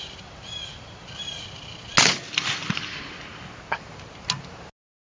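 A single shot from a suppressed Rock River AR-15 in 5.56 firing a supersonic 55-grain full-metal-jacket round, about two seconds in. The suppressor damps the bang but not the bullet's supersonic crack, and a brief echo follows. A few short bird chirps come before it, and two sharp clicks follow a couple of seconds later.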